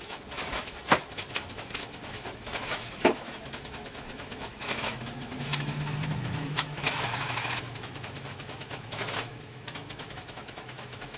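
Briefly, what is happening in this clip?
Scattered clicks and knocks of plastic parts as the opened-up Epson L120 inkjet printer's mechanism is handled.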